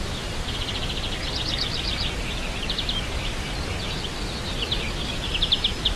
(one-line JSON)
{"title": "Aukštadvario seniūnija, Litauen - Lithuania, farm house, countryside in the mornig", "date": "2015-07-03 07:00:00", "description": "Behind the barn in the morning time on a mellow warm summer day. the sounds of morning birds, cicades and in the distance a dog from a nearby farm house.\ninternational sound ambiences - topographic field recordings and social ambiences", "latitude": "54.63", "longitude": "24.65", "altitude": "167", "timezone": "Europe/Vilnius"}